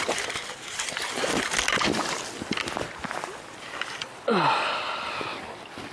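Clicks and knocks from handling the fly rod and camera. About four and a half seconds in, a short loud groan falls steeply in pitch.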